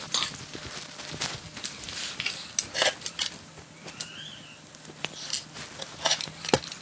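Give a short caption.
Light clicks and taps of small metal parts and tools being handled on a wooden workbench as pulleys are fitted to motor shafts.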